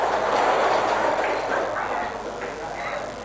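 Audience applauding, the clapping gradually dying away.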